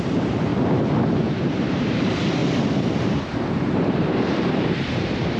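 Wind buffeting the microphone in a steady rush, over waves breaking on the shingle beach.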